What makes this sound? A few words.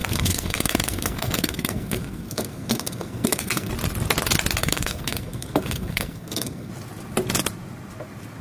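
clothing handling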